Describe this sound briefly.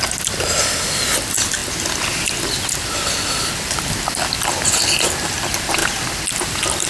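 A man chewing and smacking mouthfuls of raw beef slices dipped in spicy sauce, with many short, wet mouth clicks.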